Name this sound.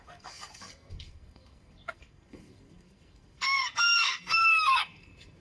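rooster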